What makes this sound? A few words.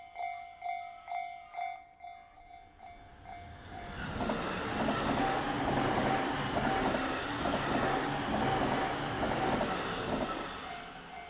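level crossing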